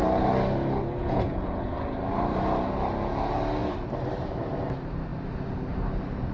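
Mercedes-AMG C63 S twin-turbo V8 with catless downpipes and a Remus cat-back exhaust, running loud in Sport Plus mode. Its pitch rises and falls a little.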